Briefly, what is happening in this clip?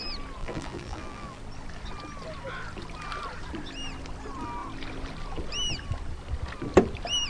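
Black oystercatcher calling.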